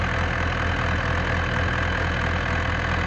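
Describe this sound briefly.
A 16 kVA diesel generator engine started from a push-button wired straight to its 24 V starter motor relay, bypassing the control panel.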